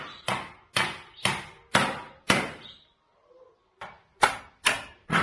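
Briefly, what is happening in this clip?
Claw hammer driving nails through wooden slats into crosspieces lying on concrete.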